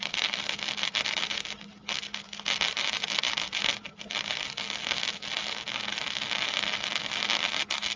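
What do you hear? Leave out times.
MIG welder with .030 solid wire and shielding gas laying a weld bead.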